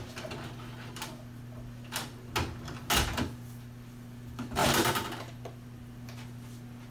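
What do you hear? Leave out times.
Scattered plastic clicks and knocks of a VHS cassette being handled after ejection.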